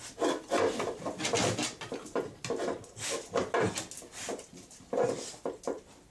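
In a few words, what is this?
dog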